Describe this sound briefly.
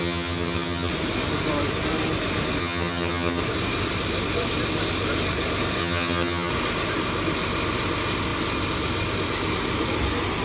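A charter coach idling, a steady engine hum, with people talking in the background.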